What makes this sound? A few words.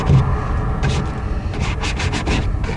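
paintbrush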